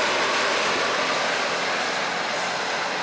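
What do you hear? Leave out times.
Kubota DR575 five-row combine harvester running, a loud steady machine noise with a whine.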